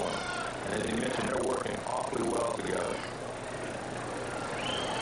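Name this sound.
crowd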